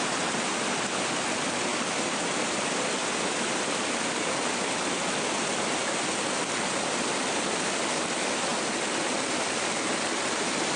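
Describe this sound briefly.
Stream water pouring down a small rocky cascade into a pool: a loud, steady rush of falling water.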